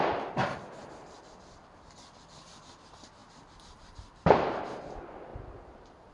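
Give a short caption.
A cloth slapped against and worked along a metal pipe pull-up bar. There are four sharp knocks that ring off briefly.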